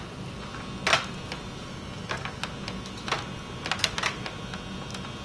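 Irregular light clicks and ticks of a coil being handled and unwound by hand, with the loudest a moment in and about half a second in, over a low steady hum.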